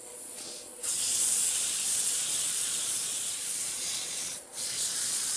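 Sandpaper held by hand against a wooden baseball bat spinning on a wood lathe, making a steady hiss. The hiss starts about a second in and breaks off for a moment about four and a half seconds in.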